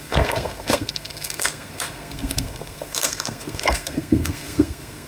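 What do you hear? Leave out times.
Small plastic building bricks clicking and clattering as they are handled and pressed together.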